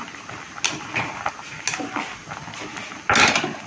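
A pot of beef offal stew boiling, with scattered small pops and clicks. A brief, louder clatter comes about three seconds in.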